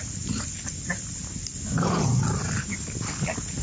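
Schnauzer growling during rough play, the low growl swelling louder about halfway through, with scuffling in the snow.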